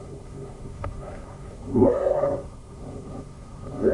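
A man's voice intoning one short, drawn-out phrase about two seconds in, otherwise pausing, over a steady background hiss and low hum.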